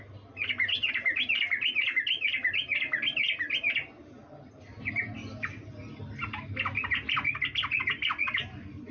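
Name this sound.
bulbul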